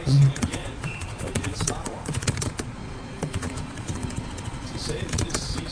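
Computer keyboard typing: a quick, irregular run of key clicks as a short phrase is typed.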